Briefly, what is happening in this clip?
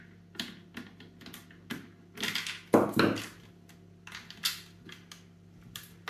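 Small clicks and taps of a screwdriver turning out screws and handling the metal and plastic parts of an airsoft rifle's receiver.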